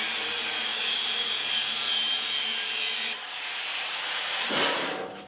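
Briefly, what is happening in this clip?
Angle grinder grinding the tops of steel ribs down to bare, shiny steel ready for welding: a steady high grinding with a few shifts in tone as it bites.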